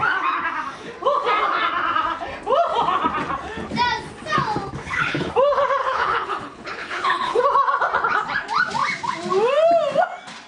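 People laughing and letting out high, excited vocal sounds that slide up and down in pitch.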